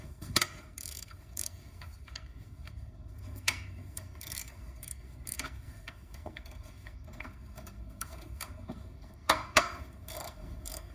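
Hand ratchet with a deep 14 mm socket clicking as it loosens the engine-mount bracket bolts, with scattered metal clinks and a few sharper knocks, two of them close together near the end.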